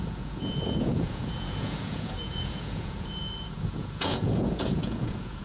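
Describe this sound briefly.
Heavy machinery running at a distance.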